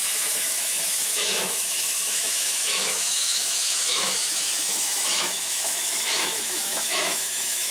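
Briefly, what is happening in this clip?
LMS Jubilee steam locomotive 45596 Bahamas, a three-cylinder 4-6-0, hissing loudly with escaping steam.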